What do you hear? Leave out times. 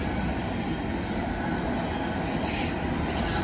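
Freight train of autorack cars rolling past at close range: a steady rumble of steel wheels on rail, with high-pitched wheel squeal coming and going. A few sharp clanks.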